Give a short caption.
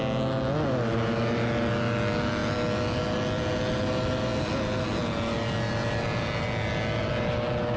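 Motorcycle engine running at high revs at speed.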